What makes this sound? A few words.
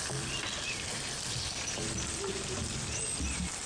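frying food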